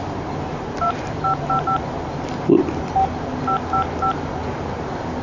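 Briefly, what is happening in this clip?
Keypad tones of a Casio G'zOne Ravine flip phone as its keys are pressed for multi-tap text entry: short two-note beeps in quick groups of three or four.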